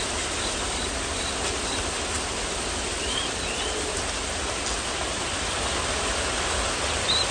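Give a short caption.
Outdoor ambience: a steady hum of insects over a low rumble, with a few faint short high chirps scattered through it.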